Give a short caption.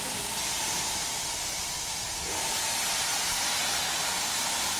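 Steam locomotive venting steam.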